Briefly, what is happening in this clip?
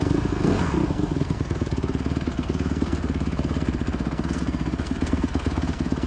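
Dirt bike engine running as the bike is ridden slowly. Its note rises and falls with the throttle a few times.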